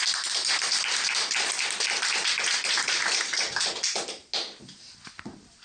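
A small audience clapping, which dies away about four and a half seconds in, followed by a few separate footsteps on a wooden floor.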